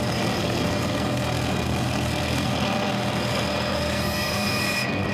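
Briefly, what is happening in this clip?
Helicopter engine and rotor noise heard from inside the cabin: a loud, steady drone with a thin high whine over it.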